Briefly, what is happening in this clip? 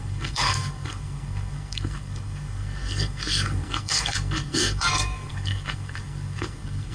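Close-up eating of instant noodle soup: soft chewing and slurping throughout.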